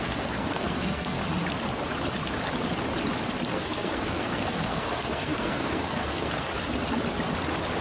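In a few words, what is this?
rain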